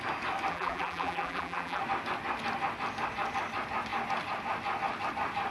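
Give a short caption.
H0-scale model freight train rolling past: a steady rhythmic clatter of many small wheels on the track with a hum, slowly fading as the wagons move away.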